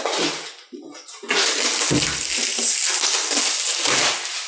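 Plastic shrink wrap crinkling and crackling as it is torn and peeled off a cardboard board game box. Two dull knocks about two and four seconds in come from the box being handled.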